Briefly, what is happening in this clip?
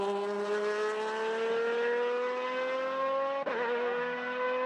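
Lamborghini Murcielago R-SV GT1's 6.5-litre V12 racing engine running hard past the track edge, its pitch climbing and dropping back at each gear change.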